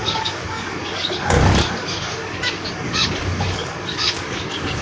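Zebra finches in a cage: a short, loud flutter of wings about one and a half seconds in, with brief high chirping calls scattered throughout.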